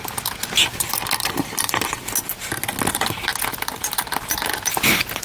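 Small irregular clicks and scrapes of a thin flat-bladed screwdriver prying at the metal retaining lugs around a dishwasher's plastic soap dispenser module, working it loose from the door panel.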